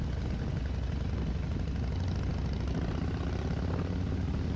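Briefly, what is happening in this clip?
Harley-Davidson motorcycle's V-twin engine running under way, heard from the bike itself. Its pitch rises and falls several times as the throttle and gears change.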